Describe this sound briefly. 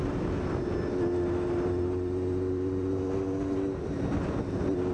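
Honda VFR400 NC30's 400 cc V4 engine pulling under way, its pitch climbing and easing off, with several sudden drops in pitch as it is shifted through the gears. Wind and road noise rush under it.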